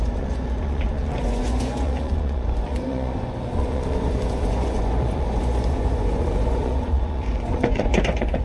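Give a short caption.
Bobcat E42 mini excavator's diesel engine running steadily under load, its hydraulics working as the bucket and thumb tear small trees out by the roots. Wood and roots crack and splinter several times over the engine drone.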